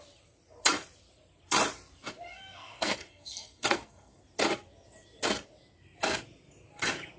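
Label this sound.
hoe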